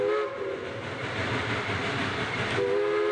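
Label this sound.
steam whistle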